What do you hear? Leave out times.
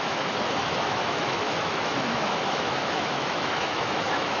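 River rapids rushing steadily over rocks: a loud, unbroken wash of white water.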